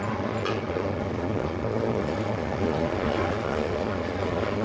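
Powered wooden oil ghani (kolhu) running, its wooden pestle turning in the wooden mortar to press coconut for oil: a steady mechanical rumble with a constant low hum.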